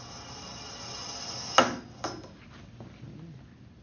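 A ball rolling down a lab ramp, its rolling noise growing louder as it speeds up, then striking the bottom of the ramp with a sharp clack that rings briefly, followed by a smaller click about half a second later.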